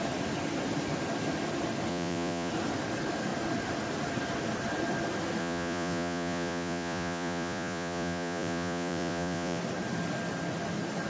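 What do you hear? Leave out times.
Corn mill machinery running: roller mills and the pneumatic conveying system blowing meal through the overhead pipes and cyclones, a steady loud whooshing drone with a thin, steady whine above it.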